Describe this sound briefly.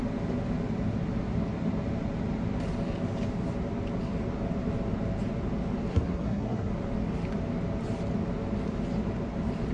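A steady mechanical hum with faint, scattered scrapes and taps as a spatula stirs dry flour and yeast in a plastic mixing bowl.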